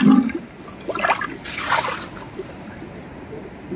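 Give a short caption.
Muddy water being bailed out of a shallow waterhole with a metal cooking pot.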